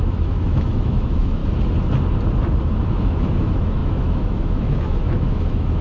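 Steady road noise inside a moving car's cabin: engine drone and tyres running on a wet highway.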